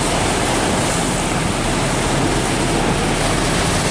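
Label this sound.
wind and waves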